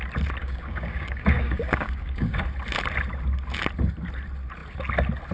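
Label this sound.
kayak paddle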